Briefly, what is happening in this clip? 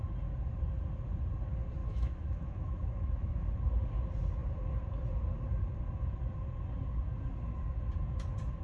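Dubai Metro train running between stations, heard from inside the carriage.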